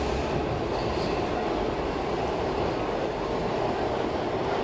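Washington Metro 7000-series railcar running at speed between stations, heard from inside the car: a loud, steady rumble and rush of wheels on rail and running gear.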